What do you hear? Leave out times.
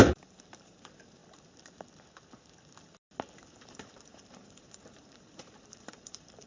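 Hammer driving nails into wooden boards.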